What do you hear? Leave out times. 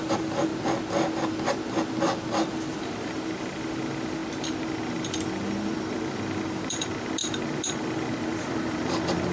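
Glass dip pen's nib scratching across paper in a quick run of short strokes, a glass nib that writes a little scratchy.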